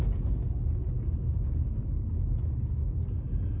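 Steady low rumble of road and engine noise from a moving car, heard from inside its cabin.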